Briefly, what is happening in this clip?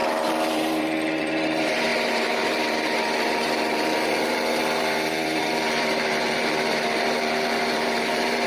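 JF 60 Maxxium forage chopper running off a tractor's power take-off, a steady mechanical hum with the tractor engine under it. Rough chopping noise swells and fades as grass stalks are fed in and the chopped forage is blown out the spout.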